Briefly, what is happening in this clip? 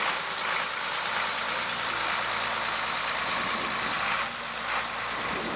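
A Case 3594 tractor's 8.3-litre six-cylinder turbo diesel runs steadily as the tractor drives past and away.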